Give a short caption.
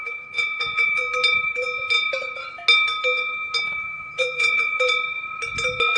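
Cowbells on a grazing herd of cows, clanking and ringing irregularly as the animals move their heads. Several bells overlap, each clank leaving a ringing tone.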